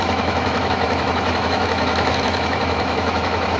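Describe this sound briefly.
Apricot Computer 9700 computerized sewing machine stitching a decorative embroidery stitch.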